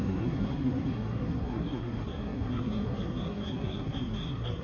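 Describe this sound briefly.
Taiwan Railway Chu-Kuang express passenger cars rolling past along a station platform.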